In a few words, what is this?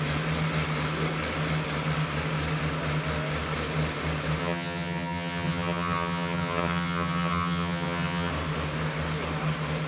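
tractor engine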